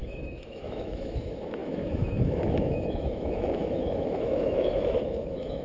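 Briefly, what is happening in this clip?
Loaded Dancer longboard rolling on asphalt: a steady wheel rumble that swells and fades, broken by a few sharp clacks from the board.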